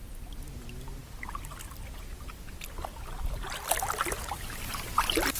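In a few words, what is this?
kayak paddle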